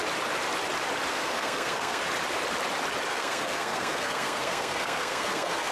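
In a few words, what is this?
stream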